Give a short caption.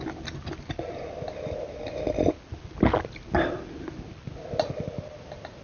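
A person sipping and swallowing ramen broth from a glass: intermittent wet slurps and gulps.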